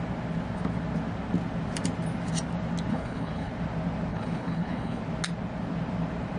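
A steady low machine-like hum, with a few short sharp clicks or taps about one and a half, two and a half and five and a half seconds in.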